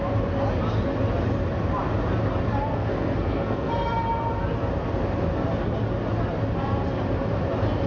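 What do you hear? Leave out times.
Passenger train coach of the 14218 Unchahar Express rolling slowly along a station platform as it arrives: a steady rumble of wheels on rail with a steady tone running above it.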